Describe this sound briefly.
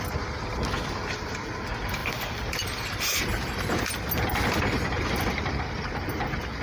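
Vehicle driving on a dirt road, heard from inside the cab: steady tyre and road noise with scattered clicks and knocks from the cab rattling over the rough surface.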